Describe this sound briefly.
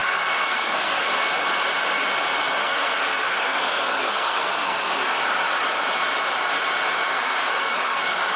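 Handheld hair dryer running steadily, blowing on a freshly mounted squirrel's fur to dry it, with a thin steady whine over the rush of air.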